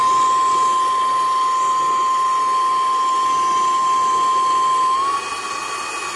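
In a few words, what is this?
torch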